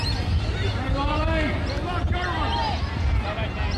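Distant shouts and calls from players and spectators at a junior Australian rules football game, several voices overlapping, over a steady low rumble of wind on the microphone. A few short thumps break through, the sharpest about two seconds in.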